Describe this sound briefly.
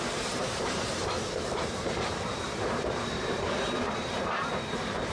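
Steam train on the move: locomotive exhaust beats and steam hiss over the clatter of wheels on the rail joints.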